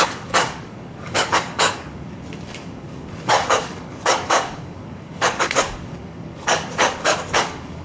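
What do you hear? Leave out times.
A person shadowboxing, puffing a short, sharp hissing breath out with each punch: about twenty of them in quick pairs and threes, with brief pauses between the combinations.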